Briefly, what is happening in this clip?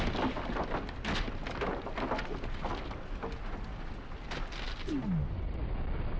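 A large explosion.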